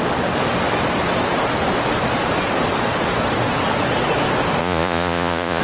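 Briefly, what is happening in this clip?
Steady rush of fast-flowing water in a mountain stream.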